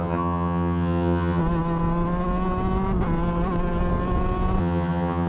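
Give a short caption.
Racing kart's two-stroke engine heard from on board, pitch climbing as it accelerates down each straight and dropping back into the corners, over and over through a lap.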